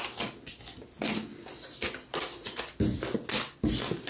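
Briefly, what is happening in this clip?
Oracle cards being shuffled and handled: faint, irregular flicks and taps of the cards.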